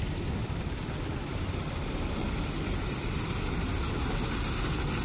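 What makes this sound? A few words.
truck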